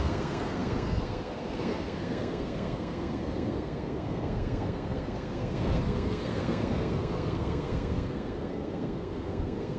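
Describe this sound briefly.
Surf washing and foaming over a rocky shoreline.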